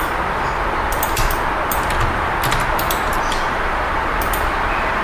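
Irregular clicks from a computer keyboard and mouse, a few a second, over a steady low background hum.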